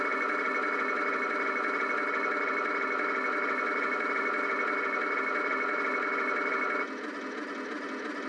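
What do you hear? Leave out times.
Tamiya 1/16 Full Option RC Panther Ausf.G's sound unit playing a steady idling tank-engine sound through its small speaker.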